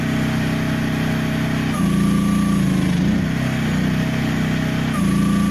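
Small diesel-powered mini excavator running at high throttle. Twice, for a little over a second each time, it grows louder with a high steady whine, as the auxiliary circuit is deadheaded against the just-tightened pressure relief valve and the pump loads the engine.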